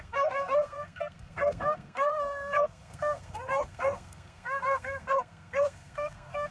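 A brace of beagles baying on a rabbit's track, giving repeated short calls that sometimes overlap, with one longer drawn-out bawl about two and a half seconds in.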